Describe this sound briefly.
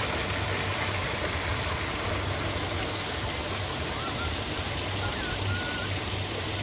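Fountain water cascading down a stepped pyramid basin and splashing into the pool: a steady rushing splash.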